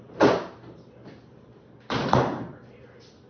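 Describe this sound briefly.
Kitchen handling noise: three loud thumps with a short whoosh.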